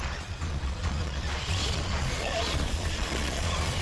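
A steady low rumble on the microphone outdoors, with faint voices in the background.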